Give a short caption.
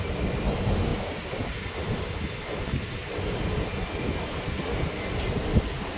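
Passenger train coach in motion, heard from its open doorway: continuous running noise of steel wheels on the rails, with irregular knocks and rattles from the track.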